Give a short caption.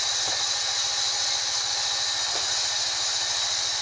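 Large sawmill band saw cutting along a wooden plank: a steady, loud, high-pitched whine of the blade running through the wood.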